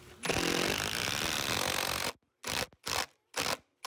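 Cordless impact driver with a T-40 bit driving a 4-inch Strong-Tie SDWS structural wood screw into a ledger board: one continuous run of about two seconds, then four short trigger bursts as the screw head is brought flush without overdriving.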